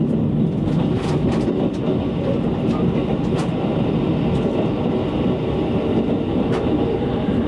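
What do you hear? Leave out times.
Cabin running noise of a JR Kyushu 787-series electric express train at speed: a steady rumble with scattered light clicks from the wheels on the track.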